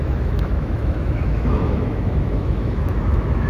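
Steady outdoor harbour ambience: wind rumbling on the microphone over a wash of distant harbour and city noise.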